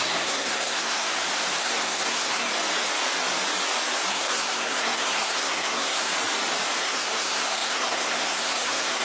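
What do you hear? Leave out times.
Tall waterfall falling into a pool: a steady, even rush of water, mostly a bright hiss with little low rumble.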